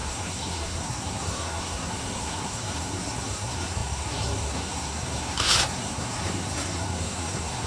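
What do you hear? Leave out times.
Outdoor ambience: a steady low rumble and even hiss.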